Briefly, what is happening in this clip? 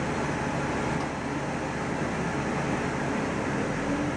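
City bus driving.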